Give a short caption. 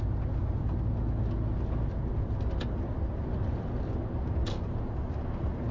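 Steady low engine and road drone inside the cab of a MAN lorry cruising at motorway speed.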